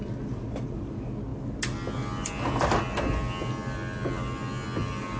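Electric hair clippers buzzing steadily, with several sharp clicks of a lighter being struck.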